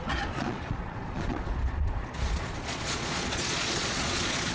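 Paper wrapping rustling and crinkling as hands dig through a packed box, after a few light knocks, growing loudest in the last second or so.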